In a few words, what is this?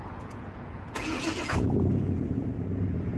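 car engine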